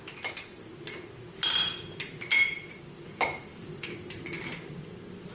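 Metal rod clinking against the press plate and bushings as it is worked down through them: a string of sharp, ringing metallic clinks, the three loudest a little under a second apart.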